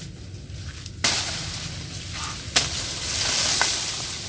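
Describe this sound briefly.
Dry sugarcane leaves and stalks rustling and crackling as they are pushed aside and trampled, with a few sharp snaps.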